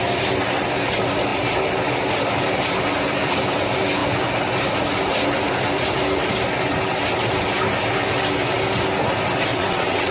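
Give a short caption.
Steady rushing noise of a lot of falling water.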